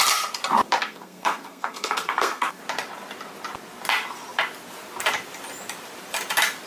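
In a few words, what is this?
impact driver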